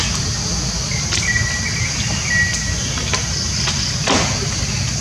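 Steady high-pitched drone of insects in the surrounding forest over a low wind rumble, with a faint thin whistle in the middle and a few small clicks, the sharpest about four seconds in.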